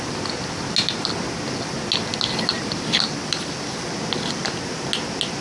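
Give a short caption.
Light, irregular clicks and taps of small hard-plastic toy kitchen pieces being handled: a pot lid, a small pot and a plastic spoon knocking together.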